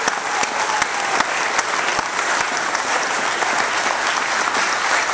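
Audience applauding steadily, a dense wash of clapping with a few sharper claps standing out close by.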